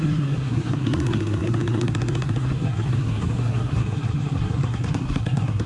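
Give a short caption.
Harley-Davidson Forty-Eight's air-cooled 1200 cc V-twin running through a Vance & Hines exhaust, a steady, low, rapid exhaust pulse.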